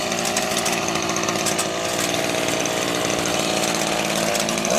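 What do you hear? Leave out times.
Two-stroke petrol hedge trimmer idling.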